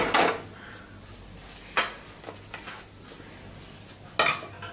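A cookware kadai and spatula clattering as the pan is lifted off a gas stove's burner grate: a couple of sharp knocks right at the start, a single knock about two seconds in, and another short cluster of clinks near the end.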